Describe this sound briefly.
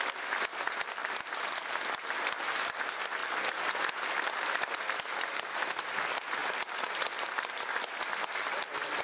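A large audience applauding in a standing ovation: dense, steady clapping that keeps going without a break.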